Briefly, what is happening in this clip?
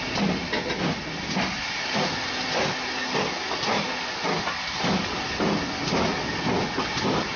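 Steam locomotive, a GWR Manor-class 4-6-0, working hard as it pulls away: sharp exhaust beats over a steady steam hiss, the beats coming faster and closer together as the train gathers speed.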